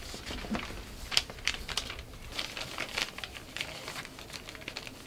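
Paper wrapping of a present crinkling and rustling in irregular crackles as it is handled and opened.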